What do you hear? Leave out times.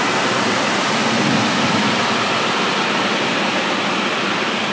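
Automatic car wash spraying water over a car, heard from inside the cabin as a steady rushing noise.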